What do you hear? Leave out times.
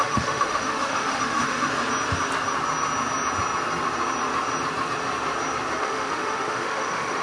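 ECOVACS DEEBOT N20 PRO PLUS robot vacuum running its suction fan in a noise test of its suction levels: a steady whirring hum with a thin, high, steady whine above it.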